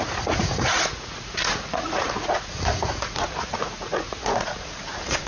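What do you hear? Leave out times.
Plastic shrink-wrap crinkling and tearing as it is peeled off a trading-card box: faint, irregular crackles.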